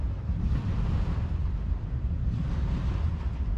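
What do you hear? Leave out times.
Autorack freight cars rolling past close by: a steady rumble of steel wheels on rail.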